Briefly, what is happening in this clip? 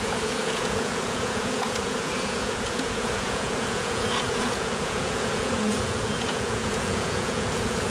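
Honeybee colony buzzing steadily around an opened hive box during an inspection, with a couple of faint clicks.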